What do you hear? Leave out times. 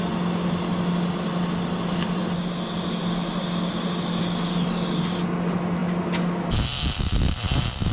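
Arc welding on a steel crossmember.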